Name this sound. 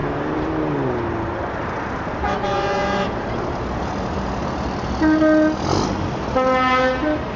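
truck horn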